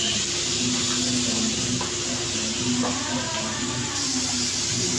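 Steady sizzling hiss from a pan of frying onions as raw chicken pieces are dropped in, a little brighter about four seconds in.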